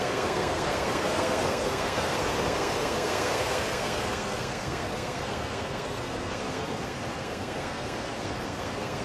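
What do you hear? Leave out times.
Ocean surf breaking on a sandy beach, a steady wash of noise that swells and eases, with gusts of wind rumbling on the microphone.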